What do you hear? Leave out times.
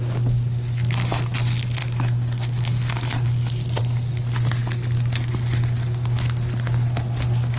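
Cellophane shrink wrap being torn and peeled off a DVD case, crinkling and crackling in irregular bursts over a steady low hum.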